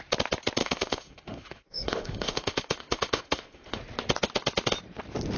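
Rapid strings of shots from a 9mm pistol-caliber carbine fired fast at targets, with a short break a little under two seconds in.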